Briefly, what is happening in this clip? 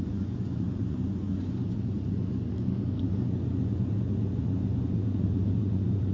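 Cabin noise of a Beechcraft 1900D twin turboprop climbing after takeoff.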